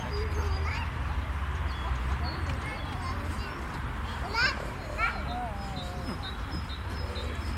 Ahrensfelde, Deutschland - playground near river Wuhle
playground ambience near river Wuhle, which is rather a narrow canal at this place, almost no flow. the place isn't very pleasant at all, and there are more grown-ups than kids.
(SD702, DPA4060)
Ahrensfelde, Germany